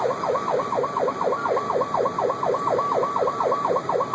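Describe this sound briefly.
Emergency siren on a rescue squad truck, heard from inside the cab while responding to a call. It wails up and down.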